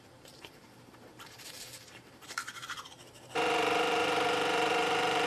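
Toothbrush scrubbing faintly against teeth. About three and a half seconds in, an electric toothbrush switches on and buzzes with a loud, steady hum.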